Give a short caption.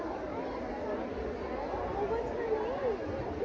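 Overlapping chatter of many voices in a crowded large hall, no single word standing out.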